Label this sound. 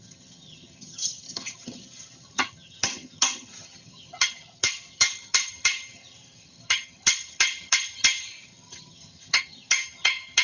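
gas torch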